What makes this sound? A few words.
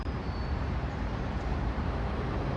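traffic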